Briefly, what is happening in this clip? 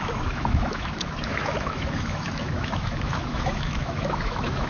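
A kayak paddle dipping into calm canal water, with water trickling and lapping along the hull as the boat glides. A low rumble of wind on the microphone runs underneath.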